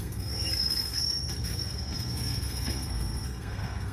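Freight train of boxcars rolling slowly past, a steady low rumble, with a faint thin high tone held through most of it.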